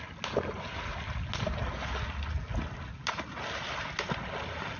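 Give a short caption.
Water sloshing and splashing as a man wades through a shallow pond.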